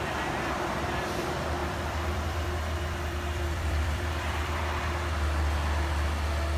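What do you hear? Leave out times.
Komatsu PC138US excavator's diesel engine running steadily as the machine dumps and swings its arm.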